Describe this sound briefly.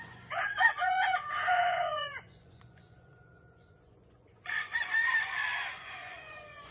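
Gamefowl roosters crowing.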